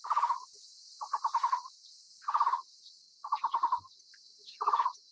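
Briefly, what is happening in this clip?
Taiwan barbet calling.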